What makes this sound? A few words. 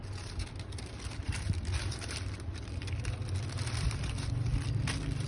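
paper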